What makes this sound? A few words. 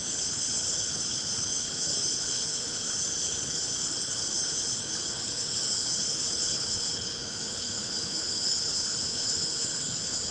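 insects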